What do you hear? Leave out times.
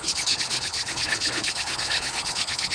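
Hand-drill friction fire: a wooden spindle spun back and forth between the palms, drilling into a wooden hearth board with a fast, steady, scratchy rasp as it grinds out wood dust.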